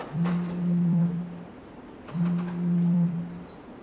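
Mobile phone sounding an incoming call: two low, steady buzzing tones, each just over a second long, with a short gap between.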